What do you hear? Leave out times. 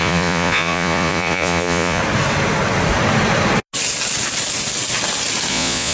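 Pork pieces frying in a pan on a gas range.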